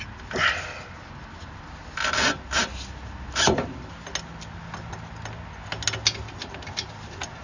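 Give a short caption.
Metal clunks, scrapes and rattles as a Suzuki Vitara's rear differential centre is slid onto the axle housing studs and its nuts are done up, over a steady low hum.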